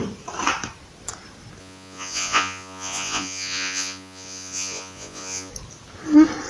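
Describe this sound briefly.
Paper pages of a spiral-bound colouring book being turned and handled: rustling and sliding of paper in uneven bursts.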